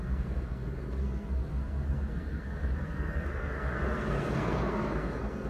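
A steady low rumble, with a broader rush that swells about three and a half to four and a half seconds in and fades near the end.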